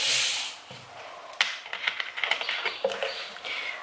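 Carbonation hissing out as the screw cap of a 1.5-litre plastic bottle of fizzy orangeade is twisted open, a strong hiss lasting under a second. It is followed by a click and faint crackling.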